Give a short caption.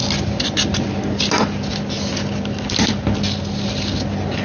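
Scattered small clicks and taps of a plastic nail-glitter jar and a metal nail tool being handled.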